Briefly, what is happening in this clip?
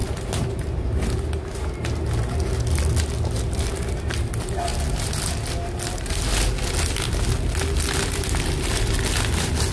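Plastic wrapping crinkling and a fabric carry bag rustling as a tripod is handled and pulled out of the bag, with many small irregular crackles throughout.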